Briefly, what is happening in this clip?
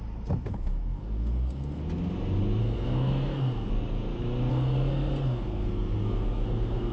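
Cabin sound of a BMW X3 F25's 2.0-litre four-cylinder turbodiesel and road rumble while driving.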